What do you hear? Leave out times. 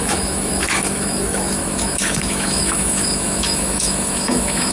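About half a dozen sharp metal clicks and clinks as locking pliers are handled and clamped onto the brass service valve of a split air conditioner's outdoor unit. Under them run a steady hum from the running outdoor unit and a high, insect-like whine.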